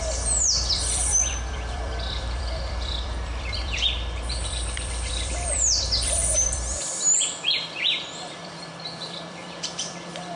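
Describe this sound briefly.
Birds singing.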